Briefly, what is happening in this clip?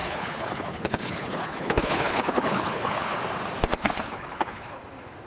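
Gunfire and explosions on a live-fire range.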